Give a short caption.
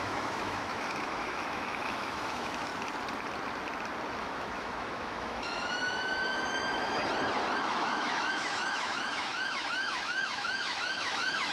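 London Ambulance Service Mercedes-Benz Sprinter ambulance sounding its siren over city traffic.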